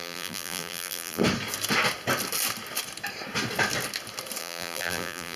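Thin clear plastic packaging bag crinkling and rustling in irregular bursts as it is handled and pulled open.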